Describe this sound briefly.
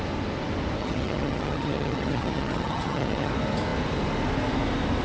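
Case IH 8230 combine running, a loud steady machine noise with a low hum underneath.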